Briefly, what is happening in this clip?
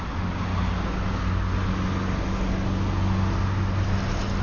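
Road traffic on a city street.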